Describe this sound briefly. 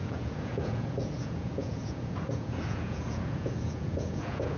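Marker pen writing on a whiteboard: a run of short, faint strokes and taps as numbers are drawn one after another.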